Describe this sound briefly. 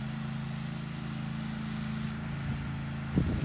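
John Deere riding lawn mower's engine running steadily as it mows, with scattered knocks over the hum.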